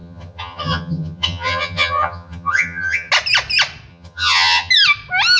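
Indian ringneck parakeet vocalizing: a quick run of short pitched calls that bend up and down, with a longer harsh squawk near the end.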